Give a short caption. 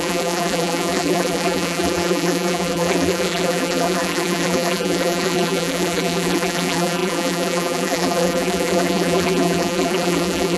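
Factory machinery running, with a large plastic injection moulding machine among it: a steady drone carrying several low, steady humming tones.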